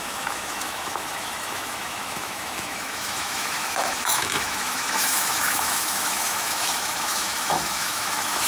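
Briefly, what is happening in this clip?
Shrimp sizzling steadily in hot oil in a stainless steel frying pan.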